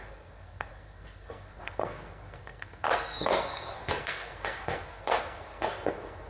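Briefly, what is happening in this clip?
Firecrackers and fireworks going off all around, scattered sharp bangs and cracks at uneven intervals, some faint and some close.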